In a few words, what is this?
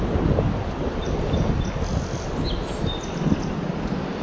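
wind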